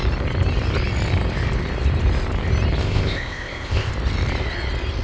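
Wind buffeting the phone's microphone, a steady low rumble that rises and falls in gusts. Faint high chirping calls sound behind it.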